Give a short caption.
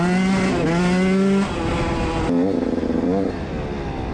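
Several dirt bike engines running together, revving up and down in repeated rising and falling pitch as they ride.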